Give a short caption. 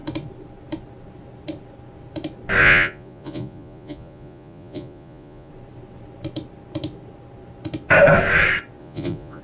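Computer mouse clicking, scattered single clicks while editing on a timeline.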